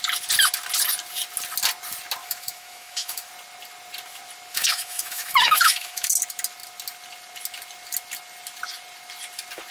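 Light clicks and a few short squeaks of parts being handled at a TBI throttle body's throttle lever and linkage, the clearest squeak about five and a half seconds in, over a faint steady hum.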